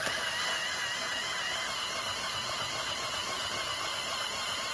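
Electric shaved-ice machine switching on about a quarter second in and running steadily, its blade shaving a block of ice into a glass bowl: a dense grinding hiss with a faint wavering whine.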